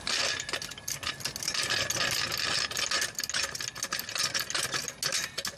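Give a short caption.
Hydraulic floor jack being worked to raise its saddle under the front knuckle.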